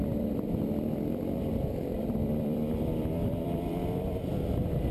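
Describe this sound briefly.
Dirt bike engine running on the trail, its revs rising and falling repeatedly as the throttle is worked.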